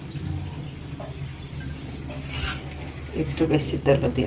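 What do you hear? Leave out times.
Cooking oil poured from a small steel bowl into an empty aluminium kadai, with a spoon scraping the bowl, over a steady low hum.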